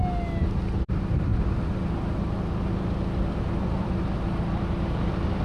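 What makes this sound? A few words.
siren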